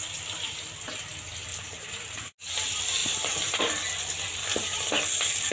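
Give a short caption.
Stuffed green chillies shallow-frying in hot oil in a metal kadai: steady sizzling with many small crackles and pops. A steel spatula scrapes and turns them in the pan.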